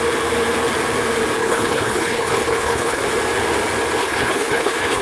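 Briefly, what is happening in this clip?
Corded electric drill driving a 4-inch mini chainsaw attachment, running steadily and loudly as its chain cuts through an 18 mm plywood board.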